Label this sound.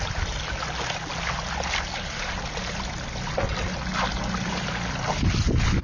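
running water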